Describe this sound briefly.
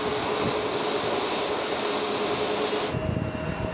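Boeing 737-8's CFM LEAP-1B turbofan engine running on the ground: a steady rush with a humming tone underneath.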